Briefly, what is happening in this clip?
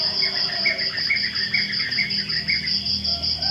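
Outdoor ambience: a steady, finely pulsing high trill of insects.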